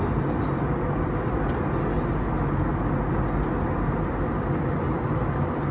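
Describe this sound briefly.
Steady cabin noise of a turbofan jet airliner in flight: the drone of the engines and the rush of air past the fuselage, heard from inside the passenger cabin.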